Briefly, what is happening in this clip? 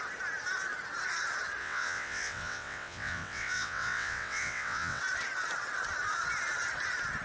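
A large flock of crows cawing all at once, a dense, unbroken chorus of overlapping caws: the alarm racket of crows mobbing a bald eagle.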